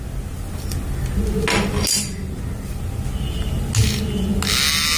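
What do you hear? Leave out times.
HTC AT-522 rechargeable hair trimmer's motor and blades buzzing steadily.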